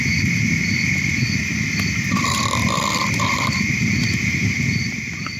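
Wood campfire crackling in a metal fire ring, with night insects trilling steadily and pulsing at a regular beat. A few short calls from an animal come a little past halfway, and the sound begins to fade out near the end.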